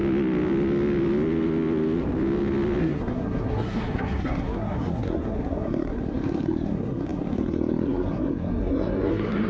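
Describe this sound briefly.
Off-road racing motorcycle engine running hard, its note rising and falling over and over as the rider throttles and shifts, with a steady rushing noise over it.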